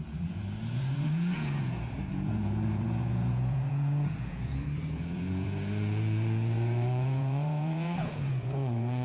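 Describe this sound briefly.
Car engines accelerating hard.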